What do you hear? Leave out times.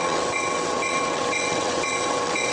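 Diesel locomotive horn sounding the grade-crossing signal, long, long, short, long.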